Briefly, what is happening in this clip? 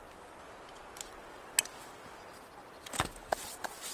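Knife carving a stick of resinous fatwood.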